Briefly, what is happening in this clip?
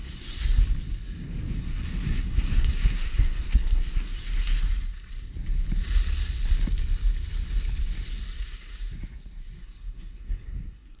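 Wind buffeting the microphone of a skier's action camera on a downhill run.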